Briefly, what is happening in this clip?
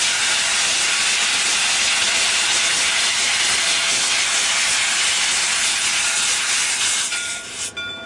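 Shay geared steam locomotive starting off, venting steam from low beside its cylinders in a loud, steady hiss.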